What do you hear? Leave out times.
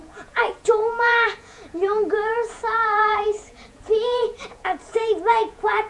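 A young boy singing unaccompanied: a tune in short phrases.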